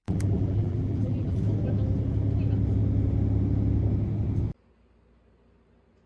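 A loud, steady low rumble with a steady hum in it, like a vehicle running, that starts just after the beginning and cuts off suddenly about three-quarters of the way through, leaving faint room tone.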